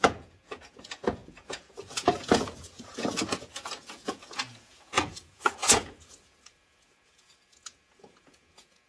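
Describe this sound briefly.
Hands handling a plastic wiring connector and washer-pump parts under a truck's hood.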